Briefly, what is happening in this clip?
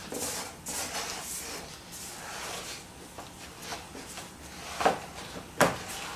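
Hands working buttery graham cracker crumbs around a metal springform pan: a soft, gritty rustling.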